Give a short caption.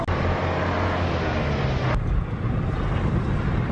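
Semi truck's diesel engine running after the key is turned.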